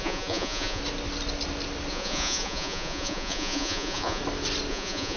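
Two small dogs, one a six-week-old puppy, play-wrestling in a fabric dog bed: scuffling and many small clicks, with two short sharp yelps, about half a second in and about four seconds in. A steady hum runs underneath.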